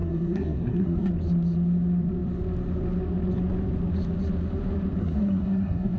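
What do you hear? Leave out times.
A small motor running steadily at one constant pitch, with scattered light clicks over it.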